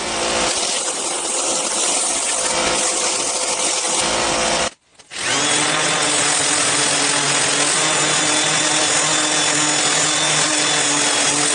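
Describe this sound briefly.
Electric random-orbit sander running steadily on a wood slab, sanding back the charred surface of Lichtenberg fractal burns.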